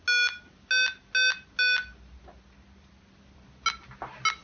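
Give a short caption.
XC Tracer Mini variometer beeping its climb tone as it is lifted by hand.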